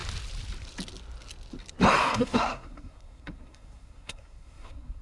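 A pike being netted and lifted aboard a boat. Water rushes and splashes off the landing net, with the loudest splashing and thrashing in a short double burst about one and a half seconds in. Light knocks follow over a low rumble.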